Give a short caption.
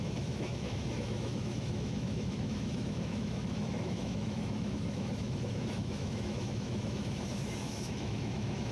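Steady running noise of an express train of LHB coaches moving at speed.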